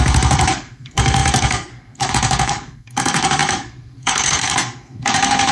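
An electric handheld chiropractic adjusting instrument pressed against the upper back, tapping rapidly in short bursts of about half a second, one burst roughly every second, with a faint motor buzz under each burst. The tapping is meant to relax the back muscles.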